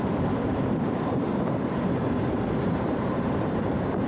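Boeing 777's twin jet engines, a loud steady rumble as the airliner flies past in a display.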